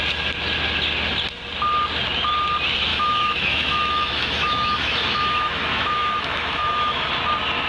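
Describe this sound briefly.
A distant vehicle's reversing alarm.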